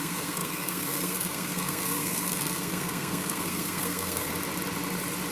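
Hot-dog sausages sizzling in a little oil on a nonstick grill pan, with a steady low hum underneath.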